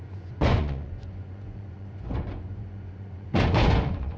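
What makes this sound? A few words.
thump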